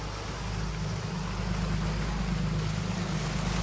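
Sport-fishing boat's engines running with a steady low drone, over the rush of the churning wake and wind on the microphone; it grows a little louder about one and a half seconds in.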